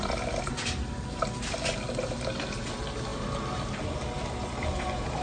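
Hot coffee poured from a glass carafe into a stainless steel travel tumbler, a steady trickling fill.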